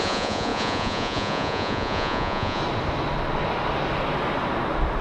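Airliner jet engines passing close by: a steady, loud rush of engine noise with a faint high whine that fades over the first few seconds.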